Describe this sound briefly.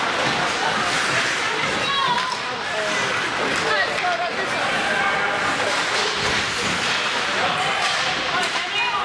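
Game noise at an indoor ice hockey rink: a steady din of play and crowd.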